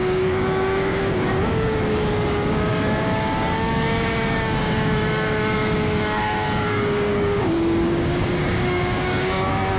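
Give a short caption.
BMW S1000RR's inline-four engine running at high revs under way.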